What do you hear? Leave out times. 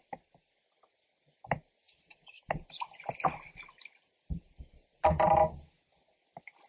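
Water splashing and dripping at a kayak.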